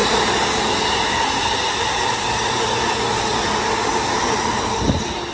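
Train running: a steady rumble with a constant hum, and one short thump about five seconds in.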